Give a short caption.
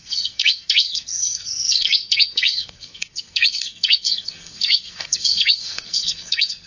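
Bar-winged prinia (ciblek) singing: rapid bursts of sharp, high chirps that sweep downward, repeated over and over with short gaps.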